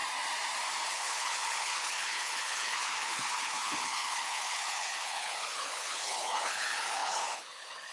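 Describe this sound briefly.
Numatic Henry vacuum cleaner running, sucking air through its hose and nozzle along car seats and interior trim. The rush of air shifts in tone as the nozzle is pressed against surfaces and lifted off, with brief dips a couple of times.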